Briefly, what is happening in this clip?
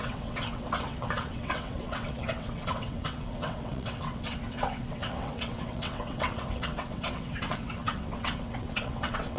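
Two pot-bellied pigs chewing and smacking on fried clams from metal bowls: a run of quick, irregular wet clicks and crunches, with a steady low hum underneath.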